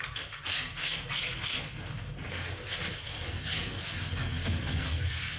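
Trigger spray bottle of glass cleaner spritzing several times in quick succession, each spray a short hiss. Then a paper towel rubbing steadily over a glass washing-machine lid.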